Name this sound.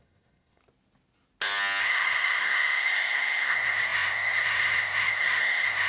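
engraving pen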